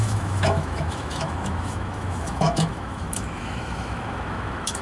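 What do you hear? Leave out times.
Scattered metallic clinks and knocks of a ratchet, socket and bolts while unbolting and lowering a steel automatic-transmission oil pan, with a cluster of sharp clanks late on, over a low hum that comes and goes.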